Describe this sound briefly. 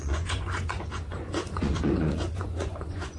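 Close-miked eating sounds of a mouthful of oily curry and rice: wet chewing.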